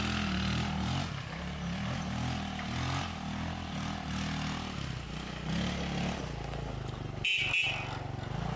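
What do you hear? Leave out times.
Off-road go-kart engine running while driving on a dirt trail.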